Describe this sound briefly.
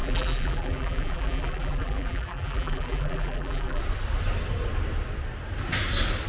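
Subway station ambience: a steady low rumble with a handful of sharp clicks and knocks scattered through it.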